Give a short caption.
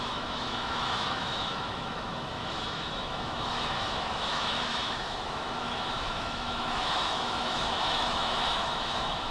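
Boeing 767-300ER's jet engines at takeoff power as it climbs out: a loud, rushing jet noise with a strong hiss.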